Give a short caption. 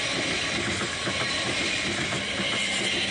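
Two coupled Class 444 Desiro third-rail electric multiple units passing close by, wheels clattering over the rail joints under a steady low hum.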